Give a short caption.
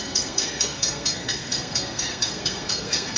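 Narrow-gauge 4-6-0 steam locomotive U.S. 152 working steam.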